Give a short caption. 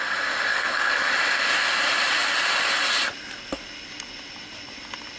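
Draw on an OBS Engine Nano single-coil tank atomizer with a 0.34 ohm coil firing at 40 W.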